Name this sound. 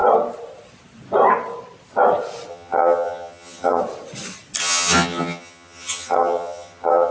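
dog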